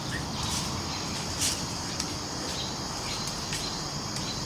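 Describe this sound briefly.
Steady high chorus of crickets.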